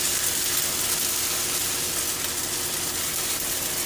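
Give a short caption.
Beaten egg and a thin layer of meat mixture sizzling steadily on a hot buttered griddle, with frequent small pops and crackles. A faint steady hum runs underneath.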